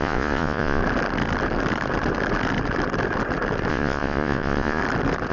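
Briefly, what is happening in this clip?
Steady rushing wind and road noise on an action camera's microphone while cycling.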